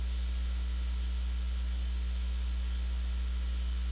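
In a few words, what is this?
mains hum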